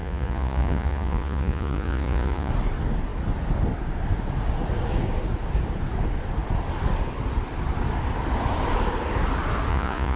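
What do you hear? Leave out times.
Wind noise on the microphone of a bicycle moving at about 24 km/h, mixed with road traffic.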